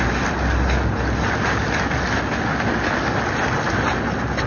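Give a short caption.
Steady wind buffeting the microphone, a rumbling noise.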